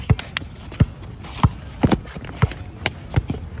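A basketball dribbled on an outdoor asphalt court, about six hard bounces at an uneven pace, with running footsteps.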